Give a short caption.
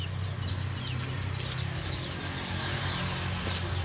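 Many small birds chirping continuously in short, high, quick notes, over a low steady hum.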